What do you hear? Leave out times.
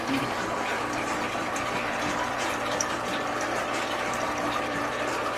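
Steady aquarium water trickling, with a low steady hum and faint scattered ticks.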